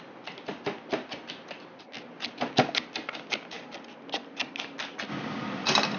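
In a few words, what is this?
knife chopping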